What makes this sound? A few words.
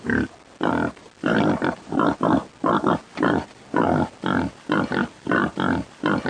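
pig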